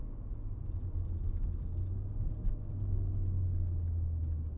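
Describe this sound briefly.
Mazda MX-5 Miata engine and road noise heard from inside the cabin while driving.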